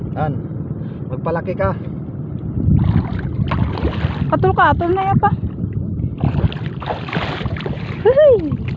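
Shallow seawater splashing and sloshing in several noisy spells as a person wades and reaches by hand into seagrass shallows, with short voices calling in between and one drawn-out call near the end.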